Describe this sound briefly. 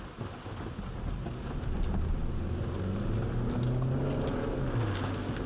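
Car engine pulling away from a stop and picking up speed.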